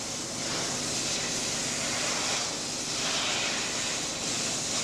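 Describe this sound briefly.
Densin high-pressure washer jet spraying water onto steel grating: a loud, steady hiss of spray that surges and dips as the jet plays over the bars.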